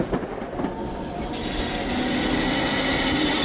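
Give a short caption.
Southern Pacific steam locomotive running hard past.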